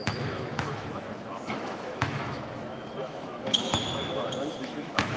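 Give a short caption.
Basketballs bouncing on a hardwood court in a large empty arena.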